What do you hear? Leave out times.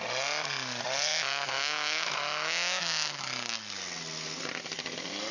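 Trophy-class off-road buggy's engine revving hard in repeated surges.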